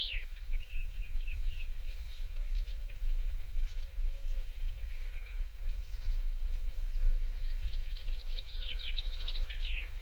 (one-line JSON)
{"title": "Dartmoor: Haytor lower Car Park 8.30am - Haytor lower Car Park 8.30am", "date": "2011-03-23 11:57:00", "description": "recorded at Haytor lower Car Park at 8.30am waiting for other participants to show p.", "latitude": "50.58", "longitude": "-3.75", "altitude": "334", "timezone": "Europe/London"}